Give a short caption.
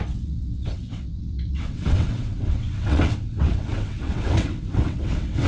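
A bedsheet being shaken out and spread over a bed.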